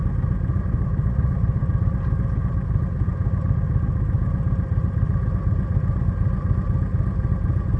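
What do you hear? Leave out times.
2017 Harley-Davidson Dyna Low Rider S's V-twin idling steadily at a standstill.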